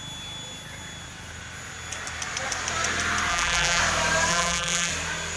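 An engine passing by: a steady low drone with a rushing noise over it, growing to its loudest about three and a half to four and a half seconds in and then fading.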